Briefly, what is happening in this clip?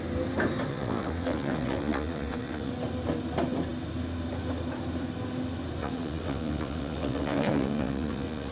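Caterpillar 325C and 325D hydraulic excavators' diesel engines running steadily under digging load.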